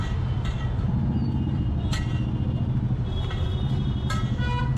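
A motor vehicle engine running steadily close by, a continuous low hum, with several sharp metal clinks of a steel spatula against a flat iron dosa griddle.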